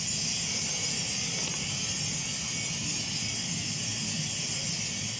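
Clusters of small metal chimes hanging from a metal sound-installation tree, tinkling together in a dense, steady high-pitched shimmer.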